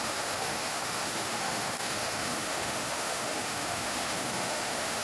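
Steady, even hiss of running or falling water, with no distinct drops, splashes or calls standing out.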